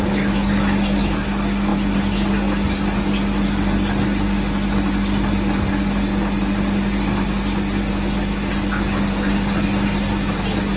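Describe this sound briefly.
Siemens Siwamat XS 1060 front-loading washing machine running with a steady motor hum as the drum turns a wet load with some water in it. The load has largely wound itself up inside a tablecloth, so the drum is unbalanced.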